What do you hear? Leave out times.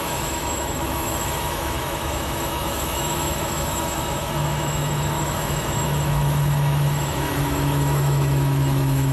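Sikorsky S-64 Skycrane helicopter's turbine engines spooling up on the ground before takeoff.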